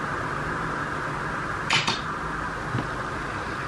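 Steady background hiss of a small room, with a sharp click about two seconds in, quickly followed by a fainter second click, and a soft tick a second later.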